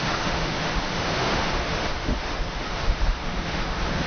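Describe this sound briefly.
Many jets of a two-tiered fountain splashing into its basin: a steady, loud rush of falling water.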